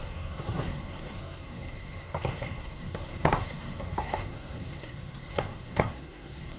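Wooden spatula stirring cooked rice in a pot and scraping up the charred crust from the bottom: faint scraping with a few short scrapes and taps against the pot.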